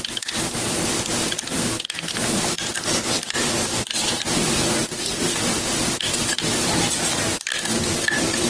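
Loud, continuous scraping and rustling close to the microphone as the Walther P22's slide, barrel and frame are handled and worked back together, with brief irregular breaks.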